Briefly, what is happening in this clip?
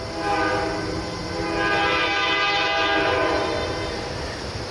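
Freight locomotive air horn sounding from an unseen approaching train, several tones at once.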